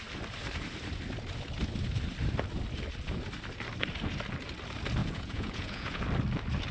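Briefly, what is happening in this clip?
Wind buffeting the microphone of a mountain biker riding fast downhill, a steady rumble, with tyres rolling over loose stones and dirt and many short clicks and clatters from the bike over rocks.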